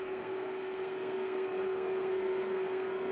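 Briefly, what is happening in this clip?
Jet airliner engines running steadily.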